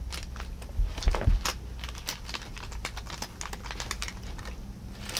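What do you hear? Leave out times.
A cat pawing and mouthing a feather toy on carpet: scattered clicks and rustles.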